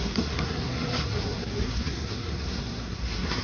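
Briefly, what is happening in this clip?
Street-stall cooking noise: a steady low roar, with a steel ladle clinking and scraping against a wok and voices in the background.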